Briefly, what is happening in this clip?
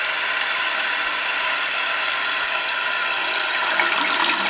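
A few short clicks.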